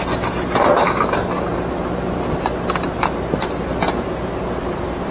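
Thin bare ground wire being wrapped by hand around a plant stem: light scattered clicks and rustles, a short cluster about half a second in, then a few single ticks.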